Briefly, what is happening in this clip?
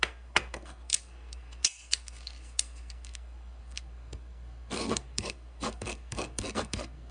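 Pen writing on paper.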